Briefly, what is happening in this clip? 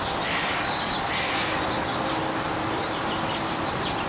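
Outdoor ambience: a steady background hiss with scattered short bird chirps.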